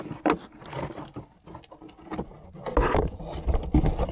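Hollow plastic knocks, clicks and scrapes as plastic septic leach-field chambers are set in the trench and stepped on, with heavier low thuds near the end.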